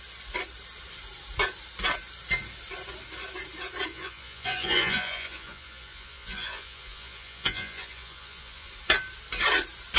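Diced beef sizzling in a frying pan with lemonade and lime juice just added, while a utensil stirs it, scraping and knocking against the pan at irregular moments over a steady hiss.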